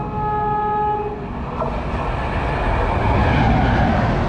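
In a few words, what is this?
passing train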